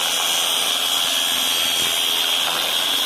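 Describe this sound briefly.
DeWalt angle grinder with a cut-off wheel grinding continuously through the steel shackle of a Kryptonite U-lock, with a loud, steady high whine.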